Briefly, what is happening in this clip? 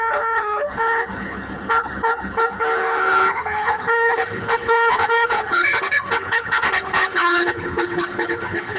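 Telolet basuri horn system playing a fast tune, its horn notes stepping one after another with several pitches sounding together, without pause.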